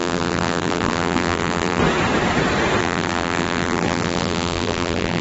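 Steady rushing of a mountain stream, an even, unbroken noise.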